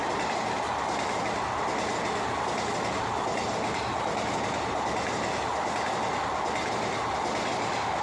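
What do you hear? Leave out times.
Indian Railways ICF passenger coaches passing at speed, their wheels clattering over the rail joints in a steady loud clickety-clack.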